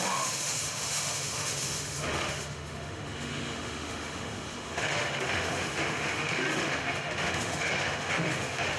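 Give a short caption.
Hidromek hydraulic excavator's diesel engine running steadily as its bucket works through demolition rubble.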